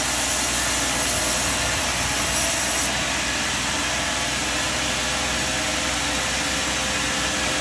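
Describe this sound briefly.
Sawmill machinery running steadily: an even mechanical noise with a faint constant whine, its texture shifting slightly a few times.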